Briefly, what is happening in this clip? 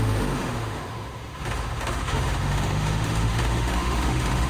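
Sonalika tractor's diesel engine revving up.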